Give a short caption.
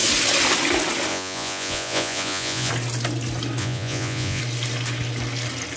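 Tap water running and splashing into a plastic bowl of raw lamb pieces in a stainless-steel sink as the meat is rinsed.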